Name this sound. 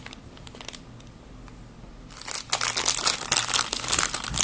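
plastic bag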